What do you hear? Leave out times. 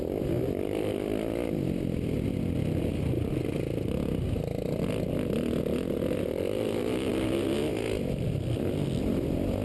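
Motocross bike engine, heard close up from a camera mounted on the bike, revving up and down continuously as it accelerates and backs off around the dirt track, with wind rush and occasional knocks.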